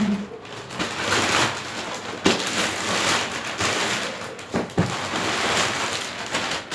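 Plastic mailer bag rustling and crinkling loudly as it is handled and opened and a cardboard box is pulled out of it, with a few sharp crackles.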